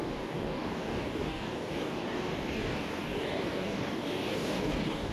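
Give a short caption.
Rough sea surf washing and breaking against rocks, a continuous heavy rush of water with wind buffeting the microphone.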